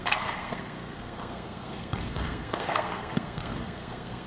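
Volleyball being passed and set back and forth: several sharp slaps of the ball off hands and forearms, echoing in a gymnasium.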